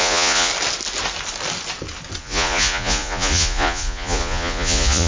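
Clear plastic wrapping crinkling and rustling as it is handled and pulled off a helmet, with a couple of dull low thumps in the second half.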